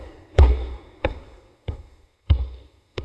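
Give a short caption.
Footsteps walking away: about eight steps at an even walking pace, growing steadily fainter.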